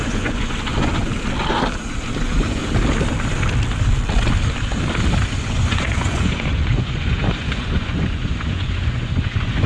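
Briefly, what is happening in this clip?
Wind buffeting the microphone, with the mountain bike's tyres rolling over a dirt trail and the bike rattling and knocking over bumps on a fast downhill ride.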